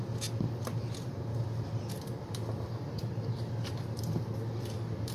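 A kitten scrabbling and pouncing on a glazed tile floor at play: scattered light clicks and scratches, with one louder knock about half a second in, over a steady low hum.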